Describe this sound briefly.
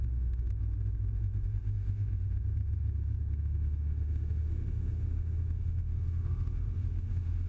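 Steady low drone of a Mazda6's engine and tyres heard from inside the cabin while driving, with the engine note drifting slightly up and down in pitch.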